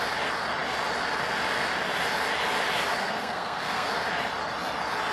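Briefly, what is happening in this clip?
Handheld gas torch burning steadily with a continuous rushing noise as its blue flame is played over an engine block, heating the metal to drive moisture and oil residue out before priming.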